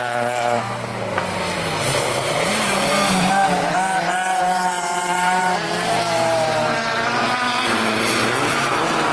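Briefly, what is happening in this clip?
Several bilcross race cars' engines running hard at once. Their pitch repeatedly rises and falls as they rev up through the gears and lift off for corners, over one another, without a break.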